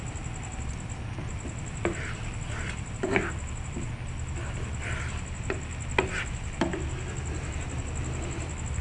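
Wooden spatula stirring a thick sauce in a nonstick frying pan: brief soft scrapes and a handful of light knocks of the spatula against the pan.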